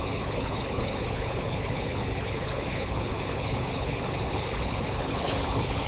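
Scania R440 truck's six-cylinder diesel engine running steadily at low revs, a deep even hum.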